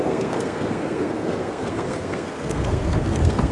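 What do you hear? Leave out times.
Steady rush of wind and sea water.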